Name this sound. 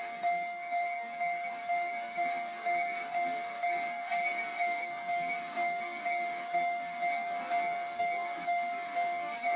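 level crossing bell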